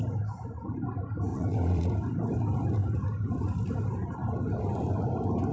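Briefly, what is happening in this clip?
Low, steady rumble of road and engine noise inside a moving car on a highway, with the level swelling and dipping.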